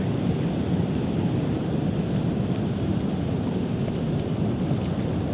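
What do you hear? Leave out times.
Steady rush of churning white water in a tidal harbour outflow.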